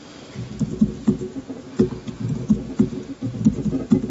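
Typing on a laptop keyboard: an irregular run of key taps that starts about half a second in.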